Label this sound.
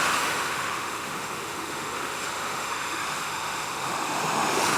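ocean waves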